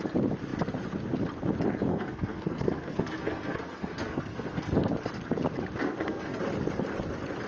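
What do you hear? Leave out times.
Dog training cart rolling over a dirt trail behind a running team of Siberian huskies: a steady rumble and rattle with many small clicks, and wind on the microphone.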